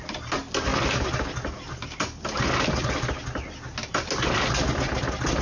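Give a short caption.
Walk-behind push mower's small gasoline engine being pull-started after a dry carburetor was fed fuel by tipping the mower.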